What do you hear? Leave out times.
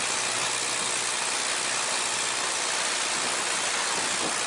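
Boat engine running steadily under way, a loud even noise with no change in pace.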